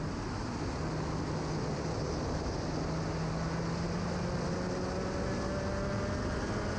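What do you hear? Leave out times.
SRF3 race car's engine heard from its open cockpit, running hard with heavy wind rush over the car and microphone.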